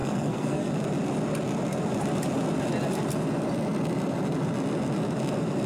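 Steady jet airliner cabin noise at cruise: an even rush of engine and airflow sound heard from inside the passenger cabin.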